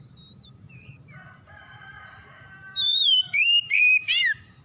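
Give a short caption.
Oriental magpie-robin singing.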